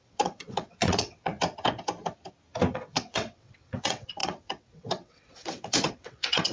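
Hand tools working on a car's A/C line fitting: an irregular run of sharp metal clicks and knocks.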